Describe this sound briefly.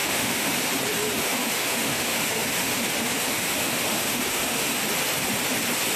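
Steady rushing of falling water from a waterfall, an even hiss that holds at one level.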